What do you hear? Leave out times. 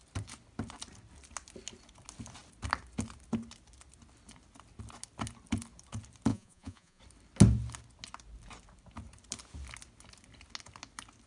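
Hands kneading sticky, stringy slime mixed with Play-Doh: irregular wet clicks and crackles as it is pressed and pulled apart.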